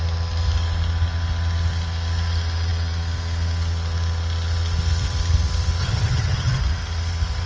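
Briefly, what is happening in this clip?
Small motor running steadily with a low, even hum.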